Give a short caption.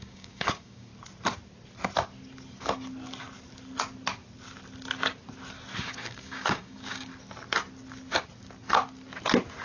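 Blue glitter slime being poked, pressed and pulled by hand, making irregular sharp pops and crackles.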